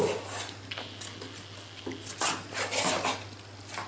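A few faint, short scratches and rustles of a cat's paws and body moving on a box, over a low steady hum.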